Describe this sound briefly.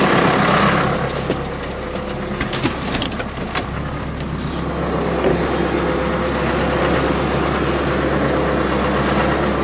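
John Deere 6430 tractor's four-cylinder diesel engine running steadily.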